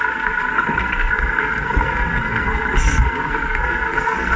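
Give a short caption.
Underwater sound picked up inside a camera housing on a scuba dive.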